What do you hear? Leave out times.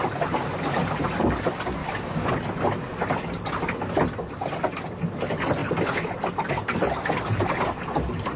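Bow wash of a sailing dinghy under sail in high winds: water continuously splashing and slapping against the hull in quick, irregular sloshes.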